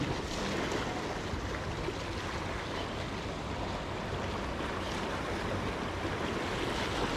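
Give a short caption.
Ocean surf washing onto the beach, with wind on the microphone.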